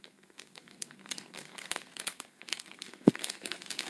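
Plastic packaging of squishy toys crinkling irregularly as it is handled, with one sharp click about three seconds in.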